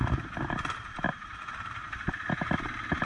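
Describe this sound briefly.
ATV (quad bike) engine running while riding along a rough path, with many irregular low thumps and knocks throughout.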